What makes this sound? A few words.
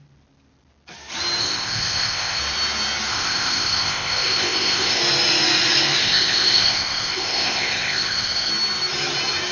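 cordless drill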